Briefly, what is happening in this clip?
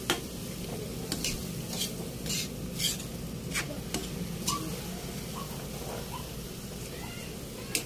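Pork sizzling in its marinade in a wok, stirred with a metal spatula that scrapes and clinks against the pan in irregular strokes over a steady frying hiss.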